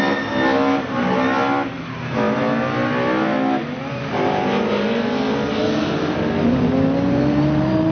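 Rally car engines running hard and changing gear. Engine pitch drops at shifts about one and a half and four seconds in, and near the end an engine climbs steadily in pitch as a car accelerates.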